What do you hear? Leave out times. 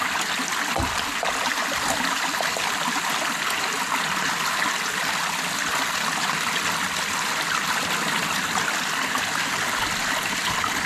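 Shallow rocky stream running steadily.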